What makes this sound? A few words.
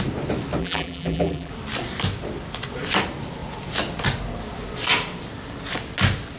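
playing cards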